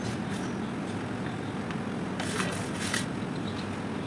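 Dry sand trickling from a hand onto a steel plate of powdered colour and chalk lumps, with a few crisp crackles a little past halfway.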